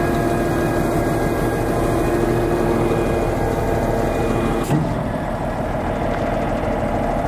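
Volvo FH540 hook-lift truck's 13-litre straight-six diesel idling steadily, with a steady whine held over it. There is a single click about five seconds in.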